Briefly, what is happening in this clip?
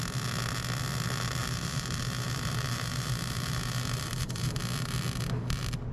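Electric arc welding on the trailer's steel jack beam, part of a repair of a cracked factory weld.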